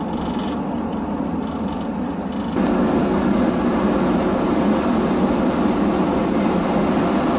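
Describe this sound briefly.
Steady engine and road noise inside a semi-truck cab on the highway.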